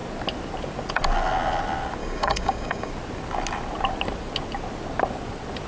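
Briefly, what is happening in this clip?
Underwater sound on a camera carried by a diver.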